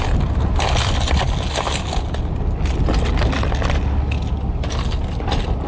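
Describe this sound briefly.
Hard plastic fishing lures clattering and scraping against each other as hands rummage through an open plastic tackle box. A steady low rumble runs underneath.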